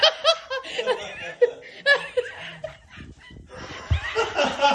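People laughing in quick, repeated bursts of chuckles, the laughter growing fuller in the last second or so.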